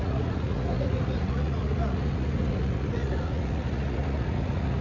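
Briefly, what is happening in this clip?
John Deere 5310 tractor's three-cylinder diesel running steadily under load near 1800 rpm while pulling a rotary superseeder through the soil, its speed dropping only slightly with the load.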